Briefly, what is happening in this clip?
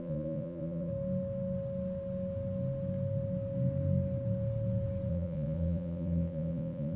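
Tibetan singing bowls ringing in several sustained tones, the low hum pulsing with beats and slowly fading.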